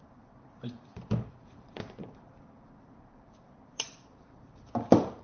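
Cable and tools handled on a work board while a VVR 1.6 mm two-core cable is measured for sheath stripping: a few light clicks and taps, then a sharper click nearly four seconds in and the loudest pair of knocks just before the end.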